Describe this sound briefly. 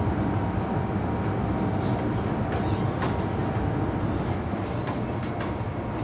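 MTR Island Line M-Train heard from inside the car.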